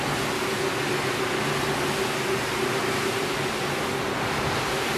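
Single-disc rotary floor scrubber running steadily: an even motor hum with the wet swish of its brush working shampoo foam into a rug.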